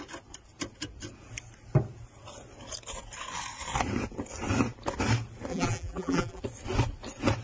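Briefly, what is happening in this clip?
Close-up crunching and crackling of freezer frost, a dense irregular run of crisp crunches with dull low thuds, starting after a brief silent gap.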